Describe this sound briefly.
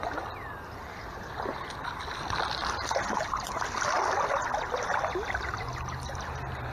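Small rainbow trout splashing and thrashing at the water's surface as it is drawn to the landing net, over the steady flow of the stream.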